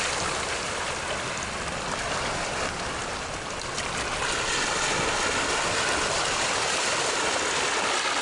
萊萊地質區, Gongliao District - waves and Rocks
Rocks and waves, Very hot weather, Traffic Sound
Zoom H6 MS+ Rode NT4